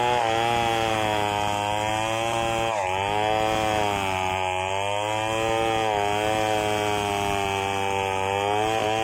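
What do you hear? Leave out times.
Stihl 070 two-stroke chainsaw running under load as it rips lengthwise through a squared timber, its pitch wavering with the cut.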